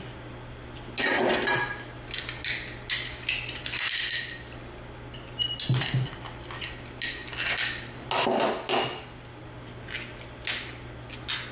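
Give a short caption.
Irregular sharp cracks and clicks, in clusters with short pauses, from king crab leg shells being cracked open and handled.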